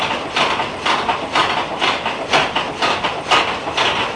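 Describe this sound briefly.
Water-powered up-and-down sawmill running.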